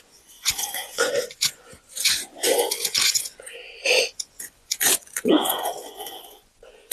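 Plastic mesh tree guard being cut with a blade and pressed around a young tree trunk: irregular crunching and scraping with a few sharp clicks.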